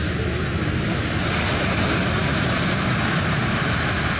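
Steady rumble of fishing boat engines under a hiss of wind and water that swells about one and a half seconds in.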